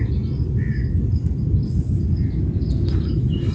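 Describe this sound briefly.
Outdoor ambience.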